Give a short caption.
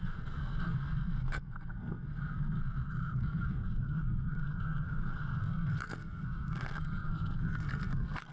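Strong wind buffeting the action camera's microphone in a loud, steady low rumble. Over it, water sloshes and splashes around a kiteboarder being pulled through choppy water by his kite, with many sharp splashes striking the camera.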